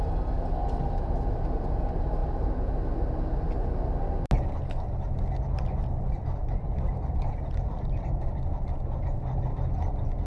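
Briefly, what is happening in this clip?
Steady engine and road rumble heard inside the cabin of a moving bus, heavy in the low range.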